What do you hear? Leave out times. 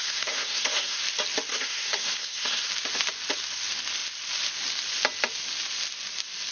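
Hot ghee sizzling on an iron tawa as ginger-garlic paste and chopped onions fry.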